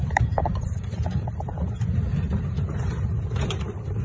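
Wind buffeting the phone's microphone: a loud, uneven low rumble with a few faint clicks and knocks.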